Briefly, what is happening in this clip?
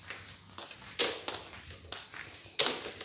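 Footsteps on a staircase: a few separate, quiet steps.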